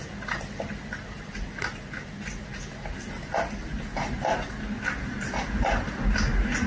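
A cat chewing its food from a plastic bowl: faint, irregular crunching clicks, with three sharper, louder ones in the second half.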